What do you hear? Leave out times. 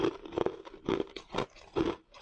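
Close-up eating sounds of biting into and chewing a slab of ice.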